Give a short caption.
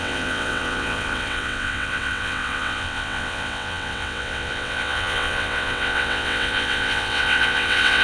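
Airbus H135 (EC135) helicopter taking off.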